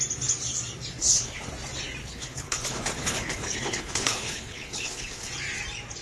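Domestic pigeons' wings flapping, with a quick flurry of wing claps in the middle, over a steady low hum.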